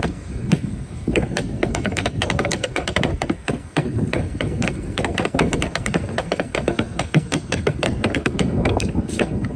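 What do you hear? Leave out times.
Tap shoes' metal taps striking a small wooden board in a tap-dance routine.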